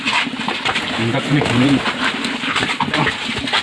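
A person's short, wordless vocal sounds about one to two seconds in, among scattered knocks and shuffling footsteps as several people move through a doorway together.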